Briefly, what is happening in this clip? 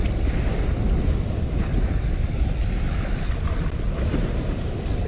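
Wind buffeting the microphone over small waves washing on a stony shore: a steady rushing noise, heaviest in the lows.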